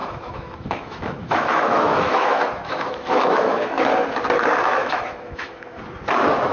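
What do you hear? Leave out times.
Skateboard rolling and scraping, with short knocks of the board.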